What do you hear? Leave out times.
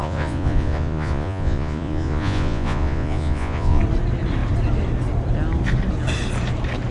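Indistinct chatter of nearby spectators, several voices talking at once at a ballpark, over a steady low hum.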